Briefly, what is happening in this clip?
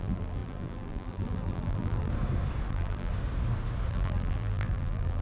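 Wind buffeting the microphone.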